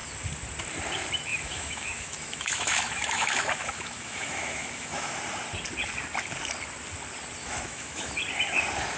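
Water buffalo wallowing in a muddy pond, water lapping and sloshing around them as they shift, with a louder burst of splashing about two and a half seconds in.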